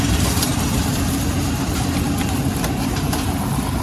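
A steady low rumble, with a few faint clicks over it.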